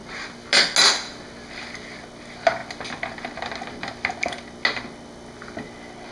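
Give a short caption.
A metal spoon knocking and clinking against plastic measuring jugs while stirring soap batter.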